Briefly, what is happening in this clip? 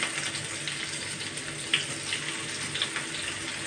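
Chopped onion sizzling in hot oil in a kadhai (wok), a steady hiss with a few light clicks.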